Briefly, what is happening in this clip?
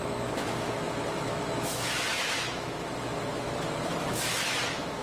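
Steady mechanical running noise of a patty cooking line's wire-mesh conveyor and steam tunnel.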